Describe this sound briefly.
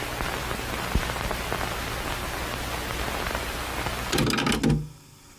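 Steady hiss with scattered faint crackles and clicks.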